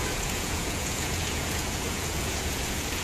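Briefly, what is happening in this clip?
Heavy rain pouring steadily onto wet ground and puddles, with a few sharp ticks now and then.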